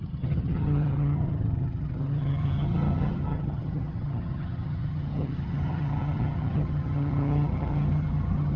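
Bajaj Avenger 220 motorcycle's single-cylinder engine running on the move, its pitch rising and falling as the revs change.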